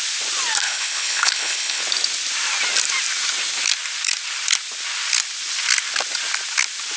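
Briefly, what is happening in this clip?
Irregular sharp clicks and crinkles of hand work on the camper's wrapped side wall, some much louder than others, over a steady high outdoor hiss.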